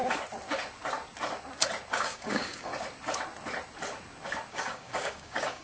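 Flat-coated retriever mother licking her newborn puppies clean: a steady run of short, wet licking strokes, about three a second.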